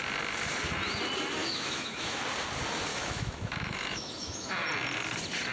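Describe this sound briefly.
Woven plastic feed sacks rustling and crinkling as they are handled and emptied, in two long stretches with a few short clicks.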